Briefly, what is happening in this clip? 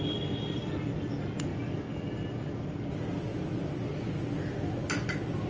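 Steady low room hum, with a few light clicks.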